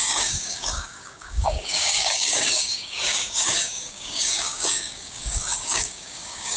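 Dry rice stalks crunching and rustling in short, sharp swishes, about one a second, from paddy being cut by hand with sickles.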